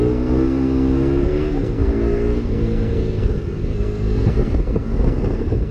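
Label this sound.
motorcycle engine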